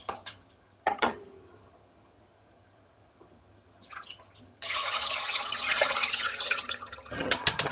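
A few knocks and a short ringing clink of enamelware, then liquid pouring steadily for about two and a half seconds as leftover oden broth is tipped from an enamel tray into a pot. Near the end comes a fast, even run of clicks, about nine a second, like a gas hob's igniter.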